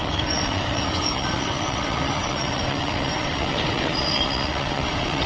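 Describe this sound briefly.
Track maintenance machine running steadily on the rails, with short high-pitched beeps now and then.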